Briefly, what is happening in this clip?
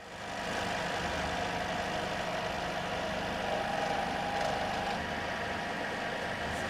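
Wood lathe turning a block of boxwood while a hand-held turning tool cuts into it.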